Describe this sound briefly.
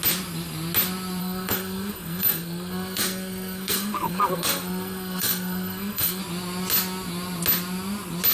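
Hand hammer striking a steel blade, forged from a car leaf spring, on a small steel anvil.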